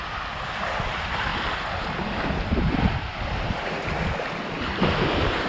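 Waves washing ashore on a beach, with wind buffeting the microphone. The wash swells about a second in and again near the end.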